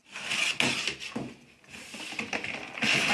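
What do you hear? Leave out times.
Clear plastic blister tray being slid out of a cardboard figure box: crackling plastic and scraping cardboard in long rustling stretches.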